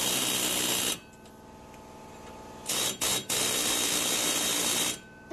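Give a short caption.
Pneumatic air hammer with a punch bit hammering up against the underside of a stuck electric PTO clutch on a Toro TimeCutter Z4220 zero-turn mower.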